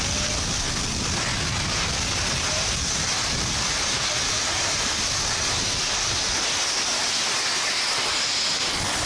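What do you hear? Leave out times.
Steady rushing wind noise on the phone's microphone while moving down a ski slope, with a continuous hiss of snow.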